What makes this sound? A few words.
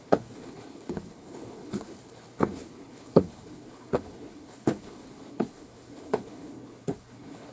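footsteps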